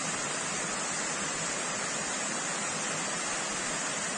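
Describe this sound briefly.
Tiered waterfall: water cascading down a rock face in a steady, unbroken rush.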